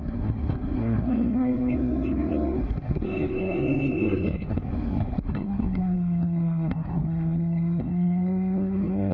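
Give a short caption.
Roadster's engine revving hard under load through an autocross run, heard from inside the open cockpit, its pitch climbing and dropping again and again with each burst of throttle and lift for the cones. A brief high beep sounds late in the run.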